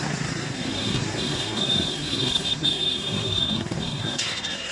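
Vehicle horn honking repeatedly in blasts of different lengths, with a rougher blast about four and a half seconds in, over crowd chatter on the street.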